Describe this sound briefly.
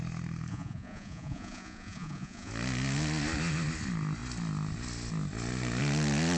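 Motocross dirt bike engine revving hard and dropping back again and again as it rides the dirt track, its pitch climbing and falling with each burst of throttle.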